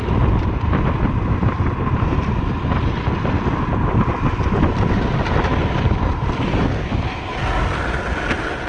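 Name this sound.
wind and wheels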